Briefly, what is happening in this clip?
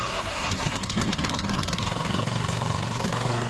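Small auxiliary pony engine on a lowboy trailer's gooseneck, the kind that drives the trailer's hydraulics.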